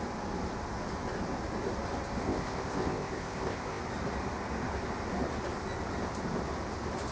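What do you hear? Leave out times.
Electric commuter train running between stations, heard from inside the passenger carriage: a steady rumble of wheels on rail.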